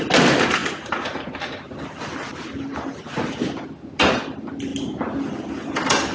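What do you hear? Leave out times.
Plastic and metal clicks and knocks from a copier's fuser (fixing) assembly being connected and slid into its slot.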